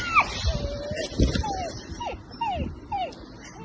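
A dog whining: a string of about seven short, high whines that each slide downward in pitch, one held a little longer, with a few soft low thumps underneath.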